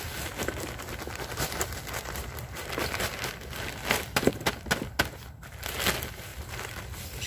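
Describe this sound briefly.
Plastic bag of garden soil crinkling and rustling in irregular bursts as it is shaken and emptied.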